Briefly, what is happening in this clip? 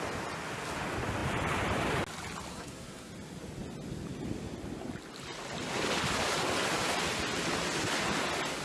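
Sea waves breaking and washing in.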